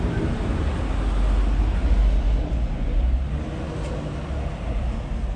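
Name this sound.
background noise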